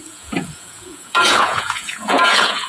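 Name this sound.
wok stirring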